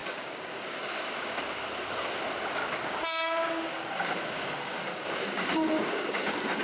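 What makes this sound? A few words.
train horn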